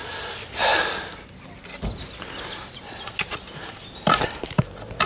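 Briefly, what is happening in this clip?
Steel garden spade being driven into the wet clay floor of a trench.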